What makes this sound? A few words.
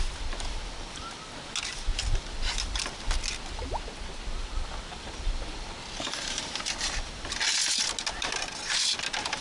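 bamboo weaving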